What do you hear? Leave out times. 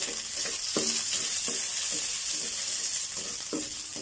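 Sliced onions and garlic frying in a wok: a steady sizzle with many small crackles and pops throughout.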